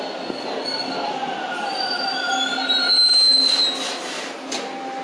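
Bombardier T1 subway train braking to a stop at the platform, its wheels and brakes squealing in several gliding high tones over the running rumble, loudest about three seconds in. A burst of hiss and a sharp click follow near the end as it comes to rest.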